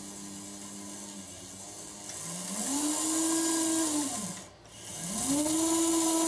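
Motor of a Tri-ang/Hornby Hall Class model locomotive whirring through its worm drive, with the chassis upside down and the wheels spinning free. It runs low and steady at first, then is run up and back down twice, the whine rising, holding and falling each time, with a brief stop between. This is a just-repaired motor running well.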